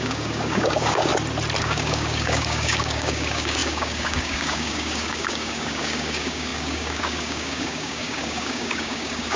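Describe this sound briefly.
Basset hounds' paws splashing and sloshing as they wade through a shallow creek, over the steady trickle of the running water.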